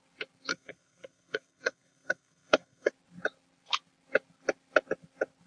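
Irregular series of short, sharp clicks, about three a second, from a stylus tapping a pen tablet as words are handwritten.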